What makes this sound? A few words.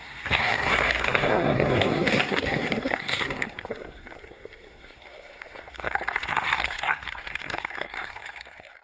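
ocean waves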